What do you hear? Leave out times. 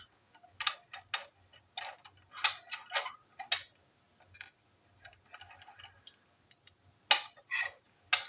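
Small screwdriver and plastic parts of a toy train clicking and scraping as it is taken apart: scattered sharp clicks and short scratchy scrapes in several clusters, with quieter gaps between.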